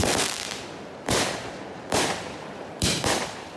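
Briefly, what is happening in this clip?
Aerial fireworks going off in a rapid barrage.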